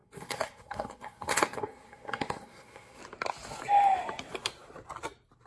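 Paper sandwich wrapper and bag crinkling and rustling in irregular bursts as a fast-food chicken sandwich is unwrapped, with a short squeaky note about four seconds in.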